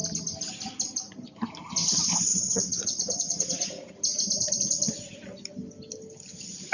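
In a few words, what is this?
ambience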